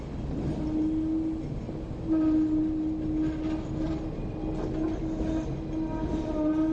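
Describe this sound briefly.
Hong Kong double-decker electric tram running round the terminus loop.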